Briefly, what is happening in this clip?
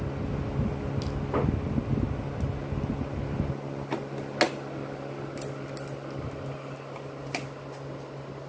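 Steady mechanical hum throughout.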